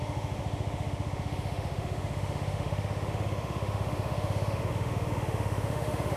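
Motorcycle engine running at low speed with an even, rapid low chugging pulse as the bike creeps over a loose gravel track.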